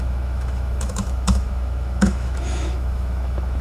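Computer keyboard keys tapped a few separate times: a couple of keystrokes about a second in, another at a second and a half, and the sharpest just after two seconds, as a short search term is typed.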